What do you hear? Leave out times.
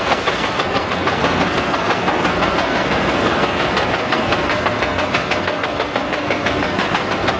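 Caterpillar 330D L excavator's C9 diesel engine running under load as it digs and swings, a steady, loud mechanical din with a fast rhythmic chatter and a few steady whining tones over it.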